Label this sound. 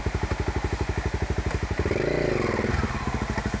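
motorcycle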